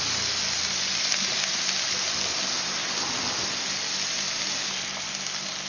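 Threadfin bream fillets sizzling in hot oil in a frying pan: a steady crackling hiss that eases slightly near the end.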